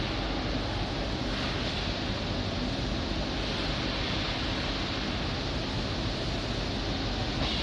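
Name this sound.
industrial machine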